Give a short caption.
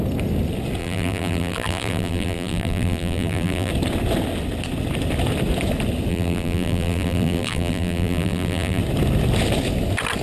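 Mountain bike ridden fast down a dirt singletrack: a steady low rumble of tyres rolling over the trail, with a few sharp clacks from the bike over bumps.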